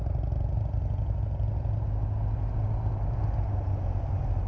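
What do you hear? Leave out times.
Wind rushing over the microphone of a Honda CBF600 motorcycle on the move, a heavy, steady rumble, with the bike's inline-four engine running beneath it.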